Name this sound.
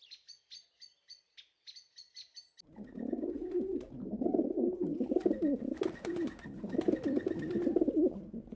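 frog and pigeons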